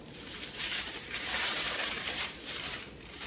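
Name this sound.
packaging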